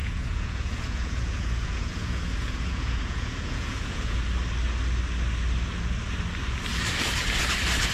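Wind buffeting the microphone, a steady low rumble. Near the end a rapid rough rasping noise comes in and lasts a couple of seconds.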